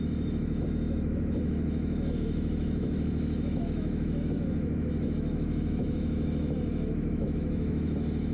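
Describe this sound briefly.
Motorboat engine running steadily at speed, with water rushing and spraying off the hull.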